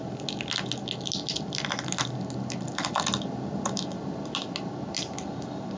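Hot cream poured from a saucepan onto chopped white chocolate in a glass bowl: faint, irregular crackling ticks, busiest in the first few seconds and thinning out near the end.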